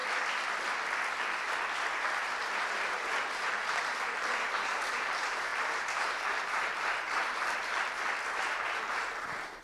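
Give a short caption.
An audience clapping steadily and at length.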